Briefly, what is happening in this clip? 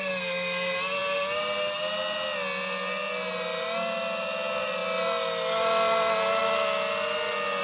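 FPV quadcopter's brushless motors and propellers whining in flight, the pitch rising and falling with the throttle.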